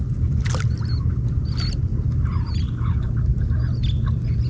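Baitcasting reel being cranked to bring in a hooked fish, faint under a steady low rumble, with a few faint high squeaky chirps.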